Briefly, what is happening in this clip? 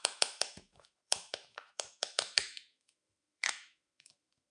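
Kinetic sand being worked out of plastic toy molds.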